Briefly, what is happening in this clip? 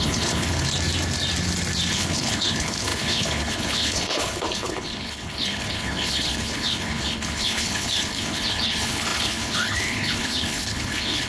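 Water spraying from a garden hose, a steady hiss with fine pattering as the stream hits a perched eagle's wet feathers and the concrete.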